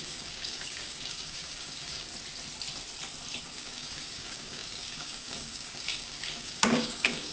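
Metal ladle stirring boiled greens in a pot of water, with a steady crackling hiss of frying throughout.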